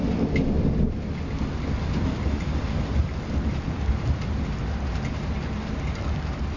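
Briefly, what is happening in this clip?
Steady rain falling on wet pavement.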